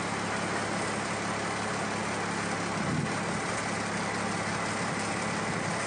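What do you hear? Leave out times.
A vehicle engine idling steadily, a constant low hum under street noise.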